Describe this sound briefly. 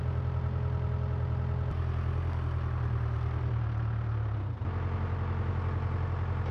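Case 580K backhoe's diesel engine running under hydraulic load as the boom lifts a log.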